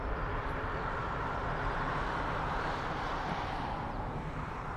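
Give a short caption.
Jet noise from a departing Boeing KC-135 tanker's four engines as it climbs away after takeoff.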